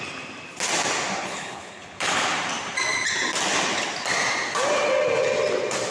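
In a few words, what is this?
badminton racket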